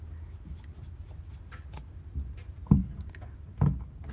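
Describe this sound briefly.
Clear-glue glitter slime being handled and kneaded by hand: scattered soft clicks and squelches.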